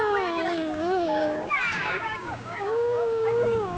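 A child's voice holding two long drawn-out, wavering calls: the first slides slowly down in pitch, and after a short high squeal the second is held fairly steady near the end.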